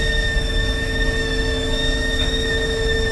Saint-Nazaire, France - Pont tournant
Pont tournant, entrée du bassin, dans le port de Saint-Nazaire.